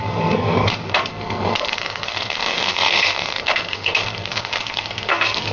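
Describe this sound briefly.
Mustard and cumin seeds spluttering in hot oil in a frying pan: irregular sharp pops over a light sizzle, the sign that the oil is hot enough for tempering.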